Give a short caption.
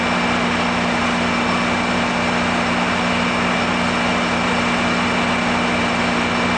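An Amtrak California bilevel passenger train standing at the platform, giving a steady mechanical hum with a thin high whine above it.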